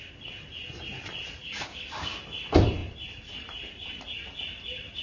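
A car door shuts with a single heavy thump about two and a half seconds in. Behind it runs a steady, high, rapidly pulsing chirping.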